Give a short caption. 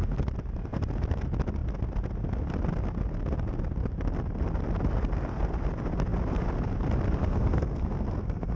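1986 Toyota Corolla GT-S's twin-cam four-cylinder engine running hard under load.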